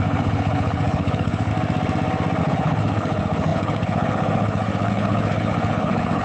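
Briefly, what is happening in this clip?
Power tiller's single-cylinder diesel engine running steadily as the two-wheel tractor works through a flooded paddy field.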